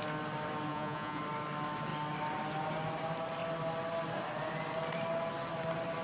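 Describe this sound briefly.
Insects droning steadily in one high, unbroken tone.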